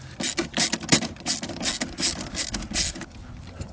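Irregular sharp clicks and rattles, several a second, of screws being backed out of an amplifier's plastic mounting plate and the plate and hardware being handled.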